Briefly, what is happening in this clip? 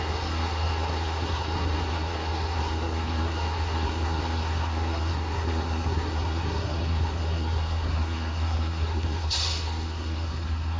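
Track ballast tamping machine's diesel engine running steadily.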